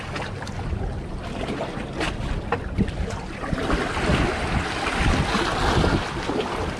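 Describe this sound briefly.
Small waves washing against the rocks of a stone jetty, with wind noise on the microphone.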